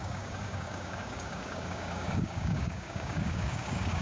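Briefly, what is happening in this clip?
Fire engine's diesel engine running as the truck approaches, getting louder as it nears, with no siren.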